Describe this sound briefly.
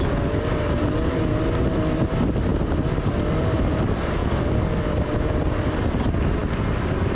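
A vehicle engine running under way, with heavy wind and ground noise. The engine's pitch drifts gently up and down.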